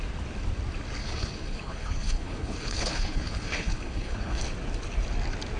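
Water splashing as a small summer flounder (fluke) is dragged through the shallows onto wet sand, with gusts of wind rumbling on the microphone.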